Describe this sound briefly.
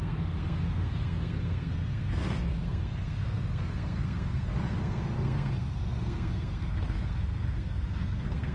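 Emergency vehicle siren wailing: each cycle climbs quickly.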